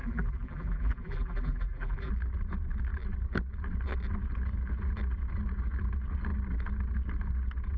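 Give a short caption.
Steady rumble of wind and road vibration picked up by a bike-mounted action camera as a mountain bike with a knobby front tyre rolls along a paved path, with scattered small clicks and rattles.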